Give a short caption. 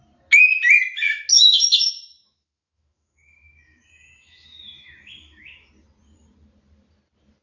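Chestnut-capped thrush singing.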